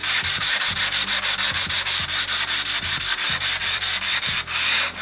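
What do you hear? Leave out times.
A 70-grit foam-backed diamond resin hand pad rubbed back and forth along the cut edge of a porcelain tile to bevel it.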